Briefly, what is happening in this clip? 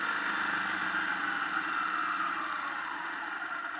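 Motorcycle engine running under way, with wind noise.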